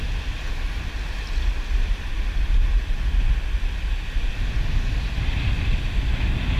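Steady wind noise buffeting a head-mounted GoPro's microphone, over the hiss of waves breaking on a rocky shore.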